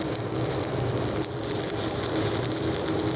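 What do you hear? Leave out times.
Stick (shielded metal arc) welding: the electrode's arc crackling and sizzling steadily as the hot pass is run over the root of an open-root plate joint.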